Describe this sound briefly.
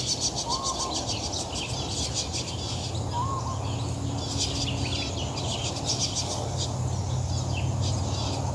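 Many small birds chirping together in a dense, busy chorus over a low steady rumble.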